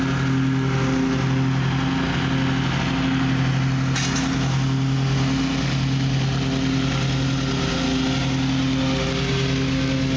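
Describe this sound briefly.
Small petrol engine of lawn-care equipment running steadily at constant speed, a low hum with a slight regular throb.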